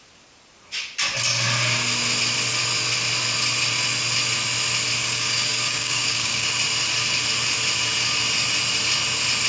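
An electric shop power tool switched on with a click about a second in, then running steadily at full speed: a low motor hum under a high, even whir.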